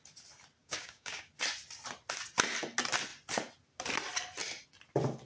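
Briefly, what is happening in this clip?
A deck of tarot cards being shuffled by hand.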